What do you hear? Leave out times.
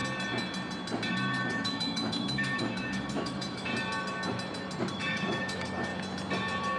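A railroad crossing bell rings in a steady repeating pattern as steam locomotive New Haven 3025 approaches the grade crossing.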